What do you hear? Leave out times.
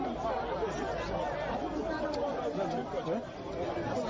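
Several people talking over one another: overlapping conversational chatter with no single voice standing out.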